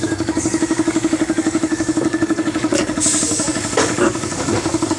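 A small engine idling with a steady, rapid pulse, with two sharp knocks about three and four seconds in.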